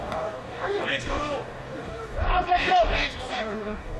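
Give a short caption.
Football being kicked during play on an artificial-turf pitch, with scattered distant shouts from players.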